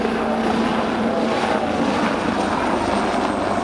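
Helicopter flying past in a display: steady rotor beat and turbine noise.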